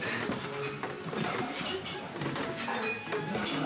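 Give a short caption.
Dishes and cutlery being handled, a string of short bright clinks of china and metal.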